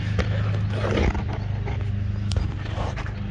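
A steady low mechanical hum, with a few faint knocks and clicks over it.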